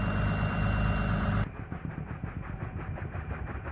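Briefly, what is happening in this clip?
Westland AW159 Wildcat helicopter heard in flight.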